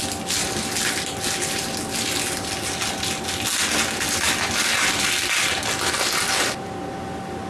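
Thin clear plastic wrapper crinkling as it is peeled off a small mochi squishy toy. The crackles grow louder about three and a half seconds in and stop abruptly about six and a half seconds in.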